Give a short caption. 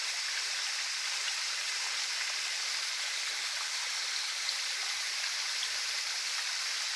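Small waterfall cascading down a rock face.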